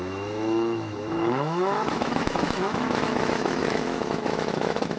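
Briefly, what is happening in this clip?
Turbocharged Fiat Uno's four-cylinder engine revved up and down repeatedly.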